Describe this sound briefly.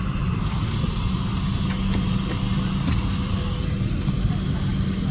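Steady cabin noise inside a Boeing 777-200: a low rumble with a constant hum. A few light clicks and knocks come from handling the seatback fittings and tray table.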